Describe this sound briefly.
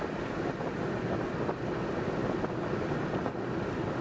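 Car driving along the road: steady road and tyre rumble with wind noise on the microphone.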